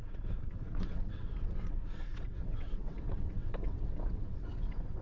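Cabin noise of a 4WD vehicle creeping down a steep, rocky dirt road: a steady low rumble of engine and tyres, with scattered short clicks and knocks from the body as it bounces over the rocks.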